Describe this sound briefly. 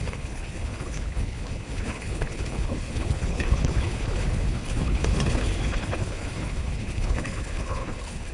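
Mountain bike rolling fast down a dirt singletrack: wind rumbling on the handlebar-mounted camera's microphone, with the tyres and frame rattling and knocking over bumps.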